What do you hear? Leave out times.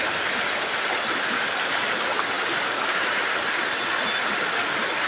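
Shallow stream running over rocks, a steady rush of water, with a thin high-pitched buzz above it.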